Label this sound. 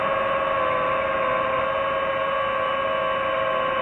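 drone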